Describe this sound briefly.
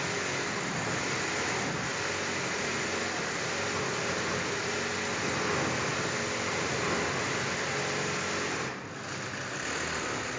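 Industrial sewing machine running fast and steadily as it stitches coiled braids together into a braided rug, stopping briefly a few times.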